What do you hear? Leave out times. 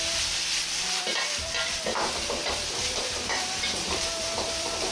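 Stir-frying cabbage, green pepper, carrot and ground pork in a wok: steady sizzling.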